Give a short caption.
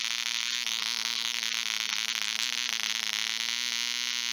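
Half-size 0.47 cc replica of the ED Bee Mk 1 two-stroke model diesel engine running on a test stand with its propeller spinning: a loud, steady high buzz.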